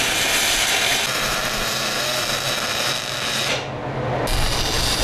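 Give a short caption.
MIG welding with a spool gun.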